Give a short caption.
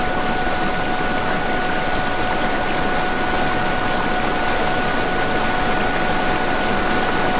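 Recorded waterfall: a steady, even rush of falling water. Two steady pure tones, one higher and one lower, are held unchanged over it as a 'DNA repair' healing frequency.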